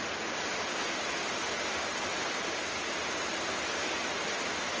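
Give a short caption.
Heavy rain pouring steadily onto garden foliage and a wet paved yard, an even hiss with no breaks.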